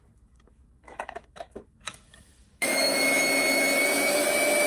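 A few light clicks of plastic parts being handled. Then, about three seconds in, a 3D-printed fan starts abruptly: a 3000KV brushless RC motor spins its Dyson-style impeller very fast, making a loud, steady high whine over a rush of air.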